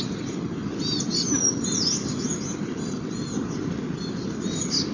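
Several songbirds chirping and calling, with many short high notes and a few sweeping phrases, over a steady low background rumble.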